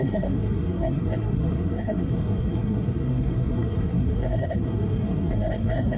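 Metal detector sounding its target tone: runs of short, same-pitched beeps, several a second, as the coil passes back and forth over a target in the sand. A slightly higher beep comes near the end. Steady surf and wind noise on the microphone lie under it throughout.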